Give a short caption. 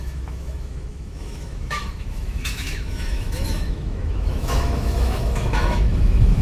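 Scattered light clinks and knocks of stainless steel tubing.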